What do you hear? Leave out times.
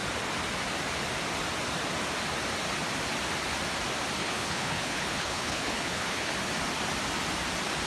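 Mountain creek cascading over rocks.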